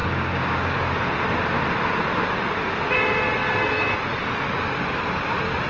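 Steady outdoor background noise, with a horn sounding once for about a second, roughly three seconds in.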